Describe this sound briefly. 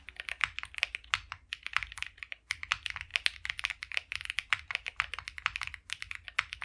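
Continuous typing on a Meletrix Zoom75 mechanical keyboard built with a polycarbonate plate, plate foam, and stock KTT Waverider switches and stabilisers.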